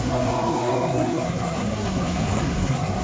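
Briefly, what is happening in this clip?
2001 Corvette Z06's LS6 V8 at wide-open throttle through long-tube headers, test pipes in place of the catalytic converters, an off-road X-pipe and a titanium axle-back.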